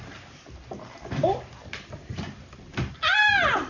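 A woman's short 'Oh', then near the end a loud, high-pitched 'Ah!' that rises and falls in pitch, over scattered light knocks and shuffling of people leaving their chairs at a wooden table.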